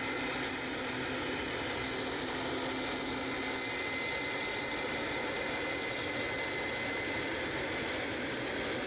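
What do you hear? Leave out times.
Boeing 777's twin jet engines running at low taxi power.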